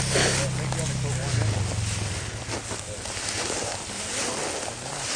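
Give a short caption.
Footsteps swishing through tall dry grass.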